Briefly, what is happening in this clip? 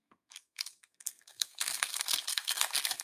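A few light taps.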